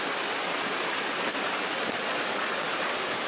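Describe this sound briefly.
Steady rushing of a small mountain creek flowing over rocks.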